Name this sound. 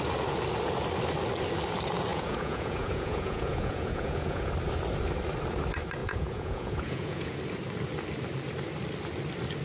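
boiling stew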